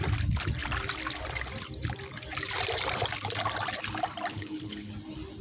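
Hands swishing spinach leaves in a glass bowl of water, then lifting them out so water trickles and splashes back into the bowl, loudest about two and a half seconds in.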